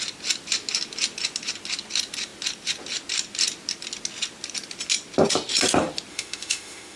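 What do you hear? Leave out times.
Steel locking pliers (mole grips) being handled and adjusted.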